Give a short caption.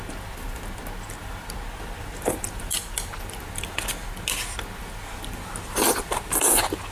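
Close-miked eating: chewing and slurping noodles in soup, with small clicks of chopsticks against the bowl.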